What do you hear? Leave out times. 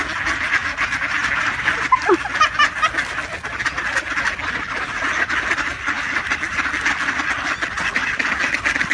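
A large flock of mallard ducks quacking all at once, a dense continuous din.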